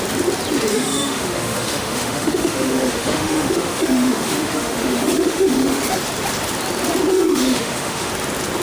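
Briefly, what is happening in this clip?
Racing pigeons cooing repeatedly in their loft, a low murmuring coo coming and going in overlapping phrases.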